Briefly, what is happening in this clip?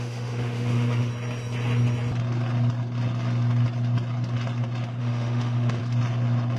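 High-voltage electrical arc on overhead power distribution lines: a loud, steady low buzz with crackling over it. It is a fault arc from an overloaded line.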